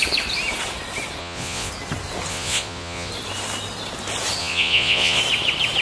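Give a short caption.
Nightingale singing.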